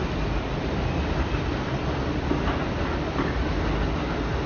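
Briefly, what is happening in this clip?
R179 subway train pulling out of the station, its motors and wheels running steadily and growing slowly louder.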